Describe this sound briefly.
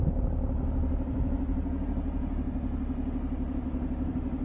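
Mazda Cosmo's 20B three-rotor twin-turbo rotary engine idling steadily at an even level.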